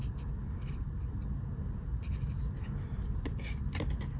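Trading cards handled and flipped over by hand: faint slides and a few soft clicks of card stock against card stock, the clearer ones in the second half, over a low steady room hum.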